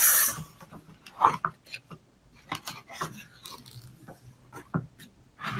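Pages of a picture book being handled and turned: a short rustle right at the start, scattered faint taps of paper and fingers, and a longer rustle of a page turning near the end.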